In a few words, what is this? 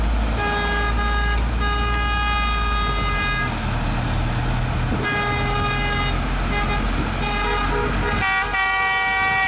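car horn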